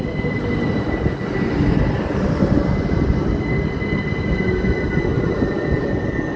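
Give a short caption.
Southern electric multiple-unit train pulling out of the platform and running past: a steady rumble of wheels on the rails, with a steady high-pitched whine throughout.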